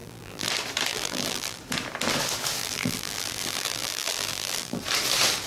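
Packaging crinkling and rustling as an item is unwrapped and handled by hand, a continuous busy crackle that swells and fades.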